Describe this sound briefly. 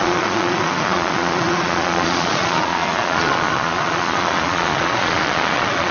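315-ton hydraulic press running: steady hum and hiss of its hydraulic pump unit, with one held tone, as the ram moves down to press a salt lick block.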